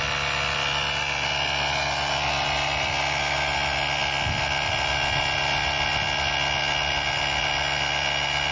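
Portable Andeman cordless air compressor running steadily as it pumps up a car tire toward its preset 34 PSI cut-off, a continuous small-motor buzz that grows slightly louder.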